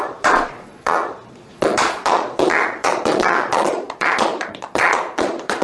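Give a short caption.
A small group of men slow-clapping.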